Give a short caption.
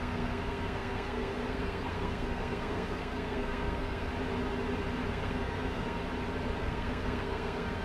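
Steady machine whir and hum, a few fixed tones over an even hiss, typical of running fans such as a computer's or a 3D printer's.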